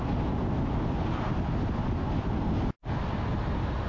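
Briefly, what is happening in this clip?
Steady road and wind noise of a moving vehicle, a loud, even rumble with wind on the microphone.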